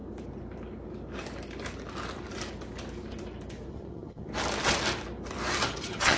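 Plastic zip-top bag crinkling and rustling as it is handled and pressed shut along its zipper. It begins about four seconds in, after a few faint clicks.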